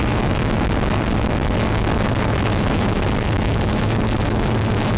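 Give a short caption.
Cheerson CX-20 quadcopter's motors and propellers heard in flight from the camera it carries: a loud, steady, low hum with a rushing noise over it.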